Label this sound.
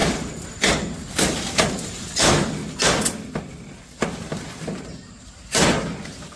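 knocking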